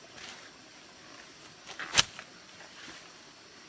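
A person moving through leafy undergrowth: a few soft rustles of leaves and brush, with one sharp crack about halfway through.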